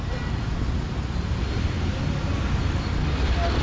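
Roadside traffic noise on a town street: motor vehicles running past with a steady low rumble that grows somewhat louder near the end as one comes closer.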